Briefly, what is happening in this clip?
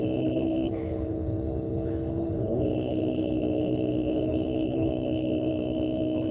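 Tibetan monks' throat-singing: one long, low held note, rich in overtones.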